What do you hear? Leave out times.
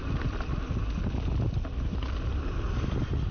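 Rockrider AM 100S mountain bike riding down a rough trail.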